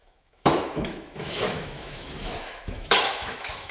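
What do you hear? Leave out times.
Irregular clunks, knocks and scraping from an 8-inch drywall flat box and its handle being worked along a ceiling joint and handled.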